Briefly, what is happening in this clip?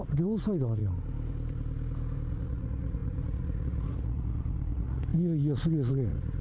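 Kawasaki Z900RS 948 cc inline-four engine running while riding, heard from the rider's position.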